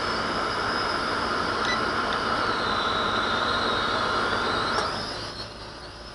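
Small toy quadcopter's motors and propellers whirring steadily, with a high whine that wavers in pitch as the motor speeds change. It goes noticeably quieter about four and a half seconds in.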